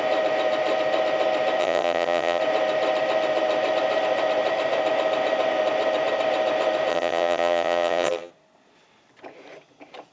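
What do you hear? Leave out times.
Bernette 05 Academy mechanical sewing machine stitching a narrow lightning (stretch) stitch through jersey.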